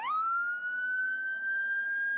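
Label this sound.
siren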